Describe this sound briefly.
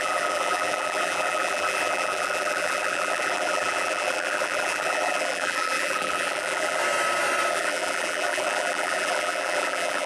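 Small craft embossing heat gun blowing steadily, a hiss with a high whine held at one pitch.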